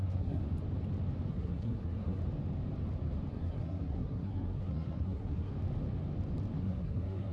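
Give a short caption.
Steady low drone of tyre and engine noise inside a car cruising at freeway speed.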